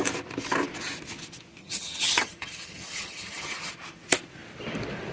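Stiff paper swatch cards being handled: a stack of card stock rubbed and slid apart, with soft rustles and scrapes, and a card tapped down onto the table about four seconds in.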